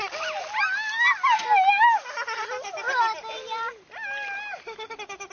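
Young children's high-pitched squeals and shouts without words, several drawn-out cries, with a quick run of short pulsing calls near the end.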